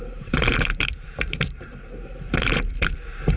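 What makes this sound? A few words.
rowing boat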